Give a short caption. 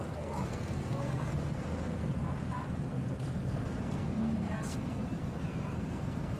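Chevrolet Corvette C7 Stingray's 6.2-litre V8 running at low speed as the car pulls away.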